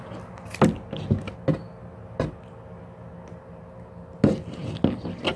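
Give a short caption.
Handling noise of pliers and hands working a frog carcass on a tabletop while pulling its skin off.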